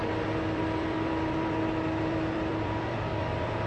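BelAZ-75710 diesel-electric mining dump truck driving with a full load of rock, its twin diesel engines running steadily under load. A steady whine sits over the engine noise, part of it fading about three seconds in.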